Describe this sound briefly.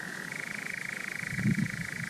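European nightjar churring.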